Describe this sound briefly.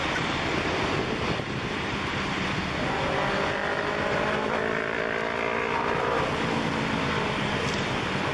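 Distant diesel locomotive engine running steadily as a train comes onto a long bridge.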